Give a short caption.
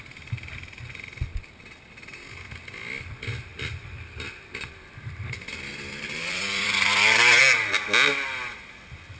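Dirt bike engine revving up close.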